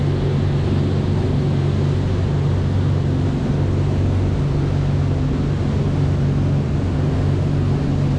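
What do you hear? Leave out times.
Twin engines of a Sea Ray 400 Sundancer cruiser running steadily at speed, a deep even drone under the rushing of water and air from the wake.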